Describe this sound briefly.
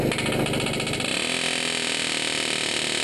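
Pneumatic air hammer rattling against steel in several long bursts, driving the cut-off rivets out of the rear spring hangers on a GMC one-ton truck frame.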